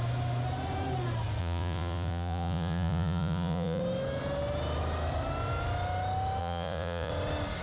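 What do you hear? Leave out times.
Dodge Challenger SRT Hellcat's supercharged V8 accelerating hard through the gears on the factory intake, its pitch rising and falling back at each upshift.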